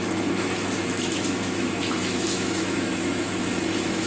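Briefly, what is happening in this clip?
Water running from a tap as hands are washed under it, over a steady low hum.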